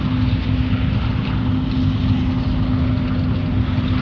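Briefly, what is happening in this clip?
A John Deere S680 combine's engine running steadily: a constant low hum with a steady higher tone above it, and no change in speed.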